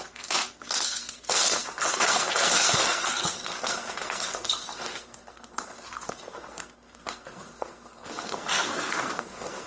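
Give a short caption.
Bags being handled and rummaged through: fabric rustling and crinkling in fits and starts.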